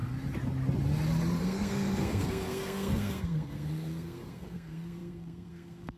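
Ford Ranger pickup's engine revving hard as the truck spins and slides through loose leaves and dirt, with a rushing spray of debris; the revs climb over the first few seconds, then drop and the noise dies down about halfway through.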